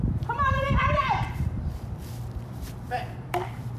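A high-pitched shout about half a second in, over a low rumble on the microphone, then a single sharp knock near the end.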